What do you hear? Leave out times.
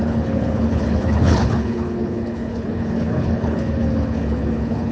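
Interior of a Scania N230UB OmniCity bus under way: the diesel engine and drivetrain drone steadily.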